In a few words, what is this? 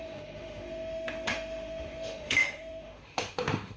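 ladle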